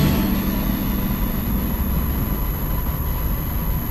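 The last of a news-bulletin intro sting dies away in the first half-second, leaving a steady low background hum with a faint thin tone.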